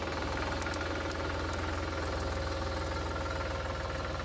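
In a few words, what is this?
tractor engine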